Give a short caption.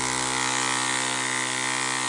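Small 14 cc single-cylinder live steam engine with a metal flywheel running unloaded at high speed on about 40 psi of steam: a loud, steady, high-speed buzzing whir that holds one pitch throughout.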